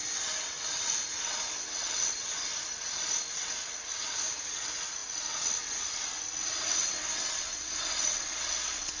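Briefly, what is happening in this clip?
Electric T-Rex 450 clone RC helicopter in flight.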